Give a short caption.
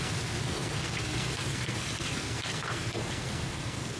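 Noodles sizzling as they are stir-fried in a large steel wok, with a few sharp clinks of the ladle and sticks against the pan.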